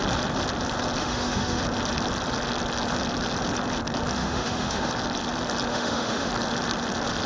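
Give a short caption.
Solowheel self-balancing electric unicycle rolling through rain on a wet road: a steady hiss of the tyre on water under a faint steady hum.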